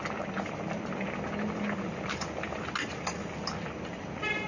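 Pot of tapioca pearls (sago) boiling and thickening, a steady bubbling with small pops as added sugar dissolves. A sharp clink about three seconds in, with a few lighter ones, as a metal spoon goes into the aluminium pot to stir.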